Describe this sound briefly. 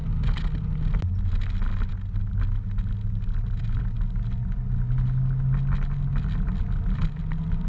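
A 2006 Acura RSX Type-S's 2.0-litre K20 four-cylinder engine is heard from inside the cabin, running through an AEM cold air intake and Invidia Q300 exhaust under hard acceleration.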